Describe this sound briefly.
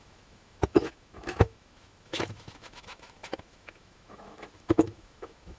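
Engine parts being handled on a wooden workbench: an irregular run of metal clinks, knocks and short scrapes as parts are picked up and set down, with a few sharper knocks among them.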